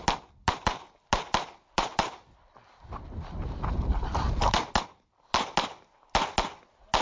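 Open-division competition pistol with a red-dot sight, fired in rapid pairs. Four quick double-taps come about half a second apart, then a low rumble for a couple of seconds, then four more pairs near the end.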